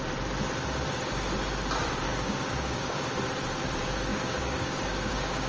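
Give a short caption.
Aluminium-cutting circular saw running without load: a steady machine hum and hiss with a few faint steady tones.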